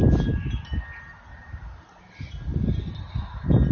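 Wind buffeting a handheld phone's microphone in gusts, loudest in the first half second and again over the last second and a half, with faint high ringing tones behind it.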